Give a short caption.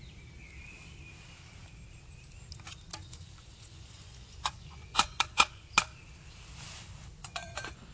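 Metal camp cookware clinking.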